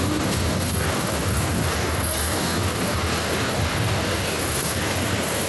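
Wind buffeting the microphone: a steady rushing noise with an uneven low rumble that eases off slightly toward the end.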